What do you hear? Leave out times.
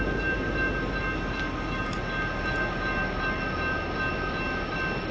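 Grade-crossing signal bell ringing steadily.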